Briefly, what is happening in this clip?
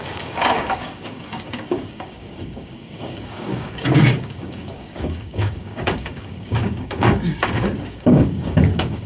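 Irregular knocks, clicks and scrapes of the sheet-metal cover plate and panels of a Bryant high-efficiency gas furnace being handled and pulled at by hand.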